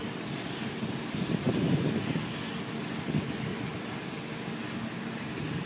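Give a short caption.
Steady roar at a large burning building: the noise of the fire mixed with the steady drone of engines, most likely fire-engine pumps.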